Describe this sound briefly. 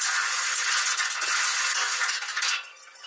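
Ratchet and socket backing out the hinge bolts on a pickup's box panel, metal on metal.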